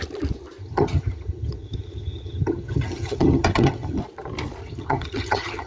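Water sloshing and splashing against the side of a small boat as a landing net is worked in the water, with a few sharp knocks scattered through it.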